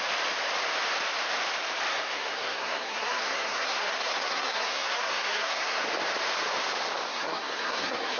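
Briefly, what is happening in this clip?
Small waves breaking and washing up onto a sandy beach: a steady surf hiss that gently swells and eases, with wind.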